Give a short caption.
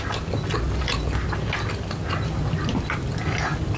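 Close-miked eating sounds: chewing and mouth smacks, mixed with the handling of rice and chicken by fingers, heard as many irregular short sharp clicks.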